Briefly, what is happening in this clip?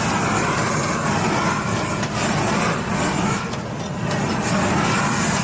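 Steady roaring hiss of a handheld gas blowtorch searing cubes of meat on a wire grill, with a few light clicks of metal tongs against the grill bars.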